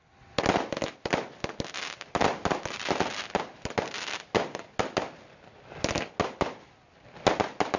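A string of firecrackers going off in rapid, irregular cracks, starting about half a second in, with a couple of short pauses between runs.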